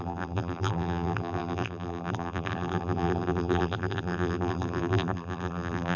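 A motor running steadily, with a few light clicks over it.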